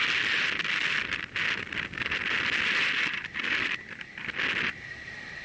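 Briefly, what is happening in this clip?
Riding noise of a bicycle rolling along a paved path at about 20 km/h: wind rushing past the camera microphone over a steady high whine.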